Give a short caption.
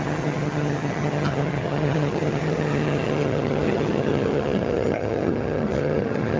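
Vintage PCC streetcars running on street track among traffic, steel wheels rolling on the rails.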